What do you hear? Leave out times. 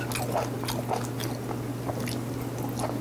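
Close-miked chewing of raw beef.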